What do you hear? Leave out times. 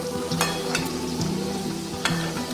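Chirote, a layered maida pastry, sizzling and crackling as it deep-fries in hot oil in a steel kadhai. A few sharp clicks come from the slotted frying spoon against the pan.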